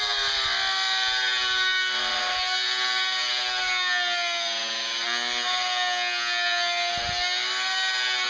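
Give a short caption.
Handheld rotary tool running at high speed, grinding at a steel ball bearing: a steady high whine with many overtones whose pitch sags slightly as it bears on the work.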